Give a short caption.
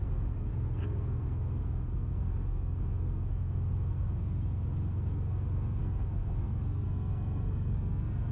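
Volkswagen Kombi van driving on a highway: steady engine and road rumble.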